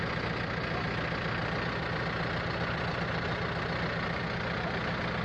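Diesel farm tractor engine idling steadily, close by.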